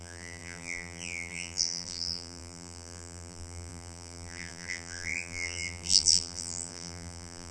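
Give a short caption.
Songbirds singing.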